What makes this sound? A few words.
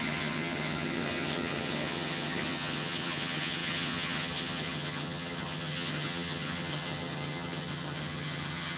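jet airliner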